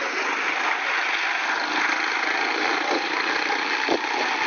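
Several quarter midget race cars running laps together, their small engines blending into a loud, steady drone.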